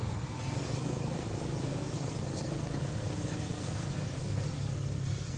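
Steady low motor rumble, like vehicle engines running at a distance.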